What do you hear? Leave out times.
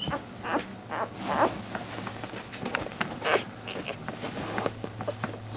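Mother dog licking and nuzzling her newborn puppy: a run of wet licking clicks and smacks.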